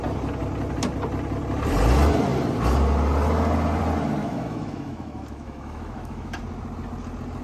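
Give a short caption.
John Deere 1204 tractor's diesel engine running.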